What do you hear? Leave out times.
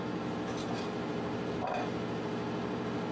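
A spoon stirring a thick rice and vegetable filling in a glass mixing bowl, knocking against the glass a few times.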